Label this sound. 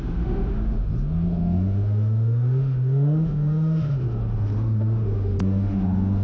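car engine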